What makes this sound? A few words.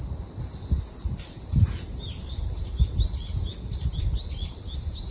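bird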